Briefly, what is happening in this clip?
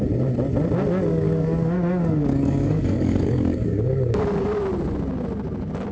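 Several sport-motorcycle engines running together at low speed, with a steady rumble.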